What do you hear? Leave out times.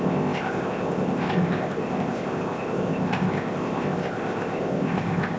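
A 250 kg pan mixer running empty, its drive humming steadily while the mixing blades turn in the steel pan.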